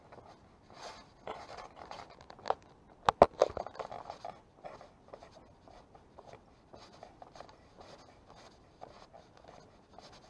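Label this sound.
camera handling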